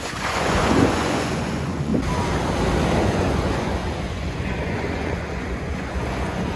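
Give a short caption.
Sea waves on the shore.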